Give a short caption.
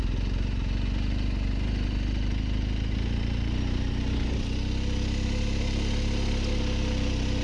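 BMW R 1250 GS Adventure's boxer-twin engine running as the bike is ridden slowly.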